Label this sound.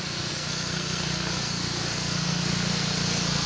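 vehicle engine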